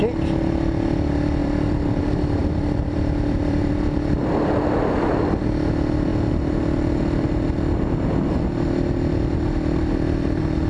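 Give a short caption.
Suzuki GS500E's air-cooled parallel-twin engine running at a steady cruise on the road, with wind rushing over the microphone.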